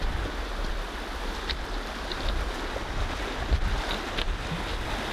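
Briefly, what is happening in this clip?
Steady rushing of a shallow river riffle over stones, with wind rumbling on the microphone.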